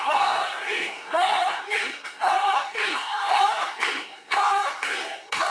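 Wrestling crowd chanting in a steady rhythm, about one loud shout a second, with high-pitched voices.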